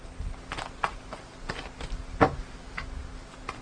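Tarot cards being shuffled by hand: irregular light clicks and snaps as the cards strike each other, the loudest snap about two and a half seconds in.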